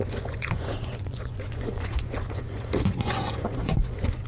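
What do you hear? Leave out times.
Close-miked biting and chewing of crispy fried spring rolls (lumpia), the wrappers crunching in many irregular crackles, over a faint steady low hum.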